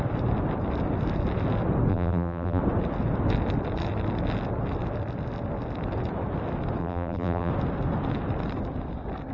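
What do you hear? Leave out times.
Wind rushing over the microphone of a camera on a moving bicycle, a steady rumbling noise, with city road traffic mixed in.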